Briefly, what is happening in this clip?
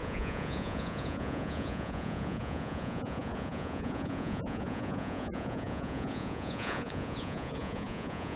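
Steady high-pitched chorus of insects.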